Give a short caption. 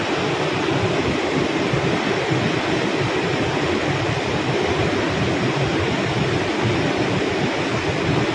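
Swollen, fast-flowing floodwater rushing steadily over rapids.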